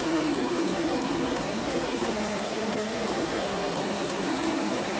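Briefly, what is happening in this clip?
Steady engine drone and road noise heard from inside a vehicle, with a low hum that drifts slightly in pitch.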